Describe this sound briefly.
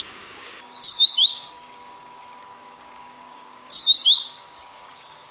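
Grey-headed canary-flycatcher singing.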